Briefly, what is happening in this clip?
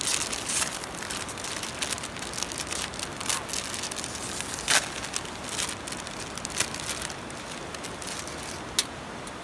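Plastic instant-noodle wrappers crinkling and being torn open, in scattered rustling stretches with short sharp clicks, over a steady faint hiss.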